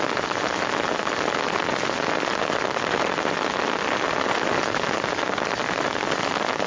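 Heavy rain falling in a downpour: a steady, dense patter of drops.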